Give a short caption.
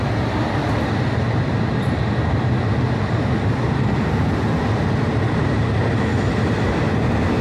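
Shinkansen train rolling slowly past the platform.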